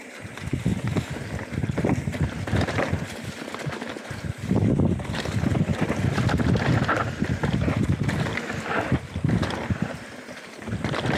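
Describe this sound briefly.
Canyon Spectral 125 mountain bike descending a rough dirt trail: wind buffeting the microphone and tyres rolling over dirt, with frequent irregular knocks and rattles from the bike over roots and rocks. The noise swells and dips with the terrain.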